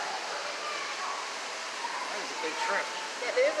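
Steady hiss of a busy indoor hall, with the faint murmur of other visitors' voices.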